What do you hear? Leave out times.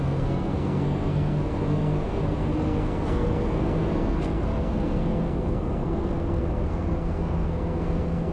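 MAN 4x4 truck's diesel engine running steadily as the truck drives along the road, a loud continuous low drone.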